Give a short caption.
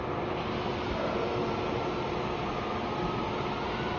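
Granite CNC spindle spinning a diamond tool while an abrasive dressing stick is swept lightly against it: a steady grinding hiss over the machine's running noise, with a faint whine that drifts slightly in pitch.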